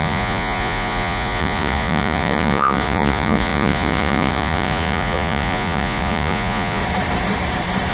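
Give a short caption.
Prusa XL 3D printer running quietly while printing its first layer: a steady soft hum of the printhead's motors and cooling fan.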